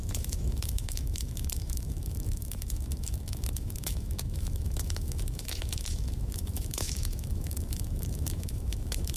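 Wood logs burning in a fireplace: a steady low rumble of flames under frequent sharp crackles and snaps, with a louder pop about six and a half seconds in and another near the end.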